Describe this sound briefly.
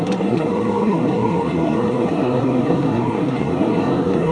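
Cabin noise of an Airbus A320 descending on approach with flaps extended.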